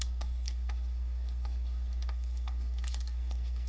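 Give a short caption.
Light, irregular clicks of a stylus tapping and writing on a tablet, a dozen or so over the span, over a steady low electrical hum.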